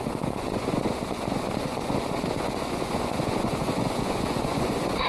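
Steady, dense background noise on a 1948 newsreel soundtrack, mostly low rumble with a fast flicker of crackle and no clear single event.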